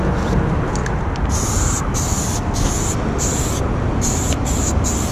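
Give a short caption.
Highway traffic passing close by.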